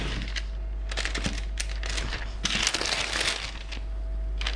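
Wavy crinkle-cut knife pressed down again and again through soft yeast dough onto parchment paper, each cut giving a crinkling, scraping rustle of the paper; the longest comes about three seconds in.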